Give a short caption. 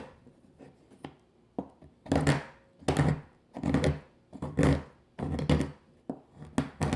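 Chef's knife chopping a bar of sweet chocolate on a wooden cutting board.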